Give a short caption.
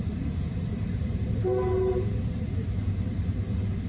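Steady low rumble of diesel locomotives at a station platform.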